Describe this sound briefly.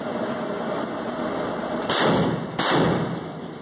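Steady rushing noise with a low hum.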